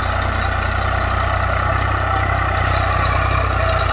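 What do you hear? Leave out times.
Sonalika DI 47 tractor's diesel engine running steadily under load as it pulls a nine-tine cultivator through ploughed soil.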